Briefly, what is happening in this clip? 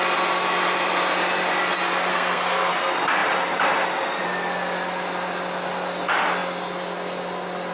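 Wood-Mizer LT50 band sawmill and shop machinery running in a steady hum, with about five sharp wooden clacks of sawn oak boards dropped onto a lumber stack.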